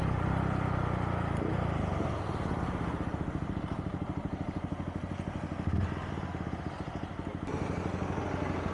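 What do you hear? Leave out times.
Yamaha MT-15's single-cylinder engine heard from the rider's seat, revving up and easing off in several swells while riding.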